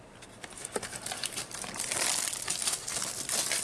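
Plastic shrink wrap crinkling and crackling as it is peeled and crumpled off a trading-card booster box, getting louder about halfway through.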